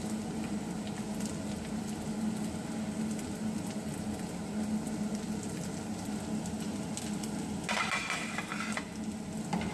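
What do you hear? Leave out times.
Tuna nuggets shallow-frying in hot oil in a pan, sizzling steadily.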